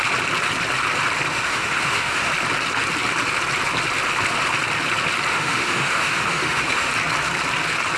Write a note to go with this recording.
Fontaine Place Dugas à Thurins